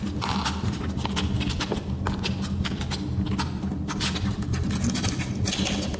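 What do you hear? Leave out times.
Fingers squeezing and poking a soft slime, giving faint, irregular clicks and pops.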